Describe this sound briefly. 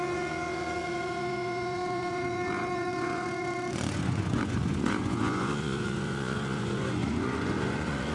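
Quad bike (ATV) engines revving up and falling back again and again as they climb a steep dirt track.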